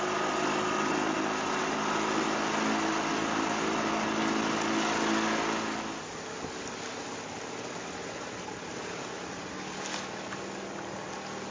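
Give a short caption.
Motorboat engine running steadily.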